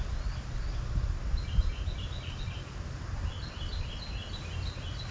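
A bird chirping in quick runs of short, high notes that grow clearer about one and a half seconds in, over a low, steady rumble.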